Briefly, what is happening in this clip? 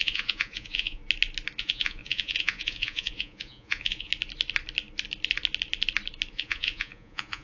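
Typing on a custom 60% mechanical keyboard: a 3D-printed, plateless, gasket-mount Inky 60 with lubed Creampaca linear switches (Cream stems in JWK Black housings, TX 75 g springs) and IFK WoB keycaps.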